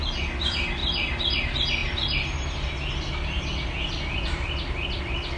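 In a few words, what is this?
dam spillway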